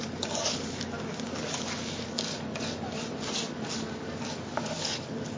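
Gravelly box-core sediment being scooped and pushed into a plastic sample bag: irregular short scrapes of grit and crinkles of plastic, several to a second. Under them runs a steady low hum from the ship's machinery.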